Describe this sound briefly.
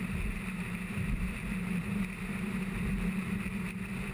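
Car engine droning steadily at cruising speed, with wind and road noise.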